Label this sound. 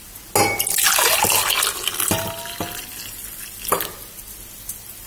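pouring liquid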